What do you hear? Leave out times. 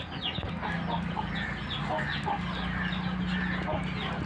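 Chickens clucking, with many quick, high, falling chirps from small birds and a faint steady low hum underneath.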